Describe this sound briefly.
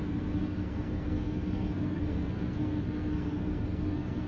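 Steady low machine hum from the parked Airbus A300-600ST Beluga while its nose cargo door is being raised.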